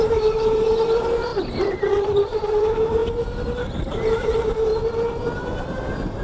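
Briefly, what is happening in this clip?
Electric go-kart's motor whining under a steady rushing noise.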